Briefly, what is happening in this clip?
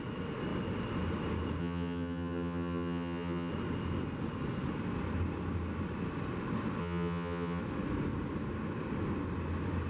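New York City subway car (an R160-type car) running through a tunnel, heard from inside: a steady rumble and rattle of the wheels on the track.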